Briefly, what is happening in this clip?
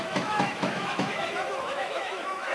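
Football stadium crowd.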